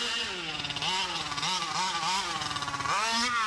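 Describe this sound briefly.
Taylor 50cc two-stroke engine of a Kraken Vekkta 1/5-scale RC buggy, revving up and falling back again and again as the car is driven around the track.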